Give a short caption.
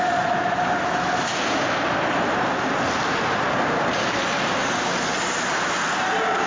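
Ice hockey game sound in a rink: a steady din of players' and spectators' voices calling out indistinctly.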